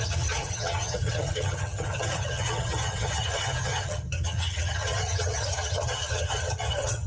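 Wire whisk stirring ghee, curd and powdered sugar together in a stainless steel bowl: a continuous swishing scrape of the wires through the mixture, with an occasional click of the whisk against the bowl.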